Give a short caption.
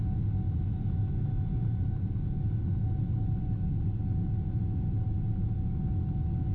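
Boeing 777-300ER's GE90-115B turbofan engines at idle thrust while the airliner taxis, heard from inside the cabin: a steady rumble with a constant whine that does not change.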